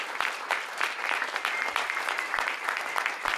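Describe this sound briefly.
Audience applause: many hands clapping steadily together.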